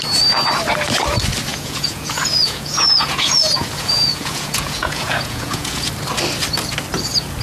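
Dogs play-wrestling at close range: scuffling and small knocks, with a few brief high-pitched squeaks.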